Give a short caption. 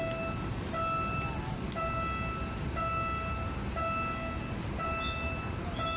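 A PNR diesel commuter train approaching and pulling into a station.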